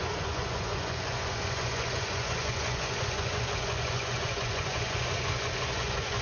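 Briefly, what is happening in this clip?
Several tractor engines idling together close by, a steady, rapid, even chugging that does not change.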